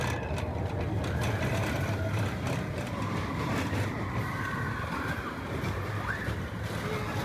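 Expedition Everest roller coaster train rolling backward on its steel track: a steady low rumble of the wheels with rattling clatter throughout.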